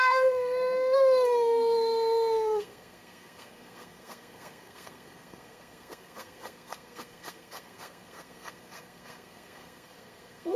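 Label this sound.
cat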